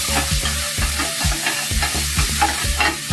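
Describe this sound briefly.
Chopped onion and garlic sizzling in olive oil in a hot stainless steel skillet, with frequent short clicks and scrapes of a wooden spoon stirring against the pan.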